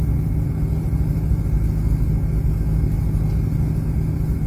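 A steady low rumble with a faint hum in it, unbroken for the whole stretch.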